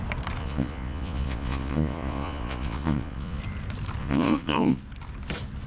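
A person coughs twice in quick succession about four seconds in, each cough dropping in pitch, over a steady low rumble and a few light clicks.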